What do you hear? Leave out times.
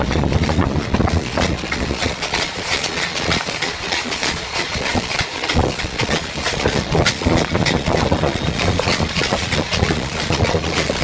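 A 2-6-0 Mogul steam locomotive and its passenger car rolling past close by, wheels clacking on the rails with steam hissing.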